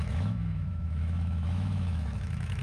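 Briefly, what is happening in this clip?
Off-road 4x4 truck engines revving, rising and falling in pitch several times over a steady rumble of engine noise.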